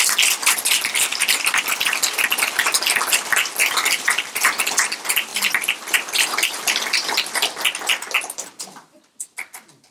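Audience applauding: a dense patter of handclaps that thins out about nine seconds in to a few last claps.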